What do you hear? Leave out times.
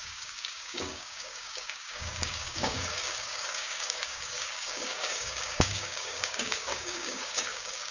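Sliced onions sizzling and crackling steadily in hot oil in an aluminium kadai, with a few knocks of a metal ladle stirring against the pan.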